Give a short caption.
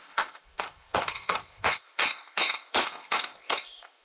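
Sharp knocks on wood as a freshly hewn wooden frame is worked by hand.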